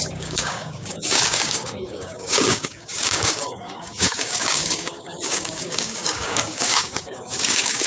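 Clear plastic wrap crinkling and tearing in irregular bursts as hands peel it off a small metal radio transceiver.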